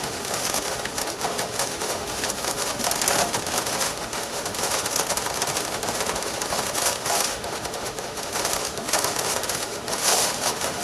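Hurricane storm noise of wind-driven rain and rough surf breaking on a rock shoreline: a dense, steady rushing hiss full of crackle, surging louder in gusts several times.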